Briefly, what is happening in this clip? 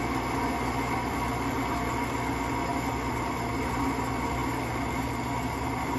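Two sharp hammer blows on a steel center punch, marking a steel plate.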